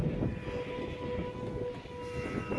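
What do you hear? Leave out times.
RC flying-wing model plane making a fast low pass: a motor-and-propeller whine that rises in pitch as it comes in.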